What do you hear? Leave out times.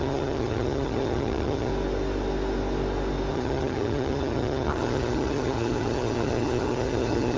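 The powered-up SCM Tech Z25 Plus CNC overhead router's machinery runs with a steady hum and rushing air noise while the head stands idle.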